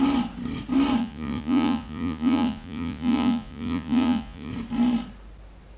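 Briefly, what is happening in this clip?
Adult male Amur leopard giving its rasping sawing roar.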